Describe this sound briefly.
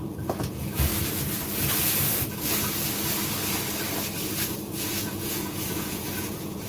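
Household water filter gurgling, its excess water running off in a steady trickle.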